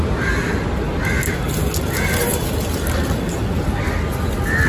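A crow cawing repeatedly: about five short caws, roughly one a second with a brief pause midway.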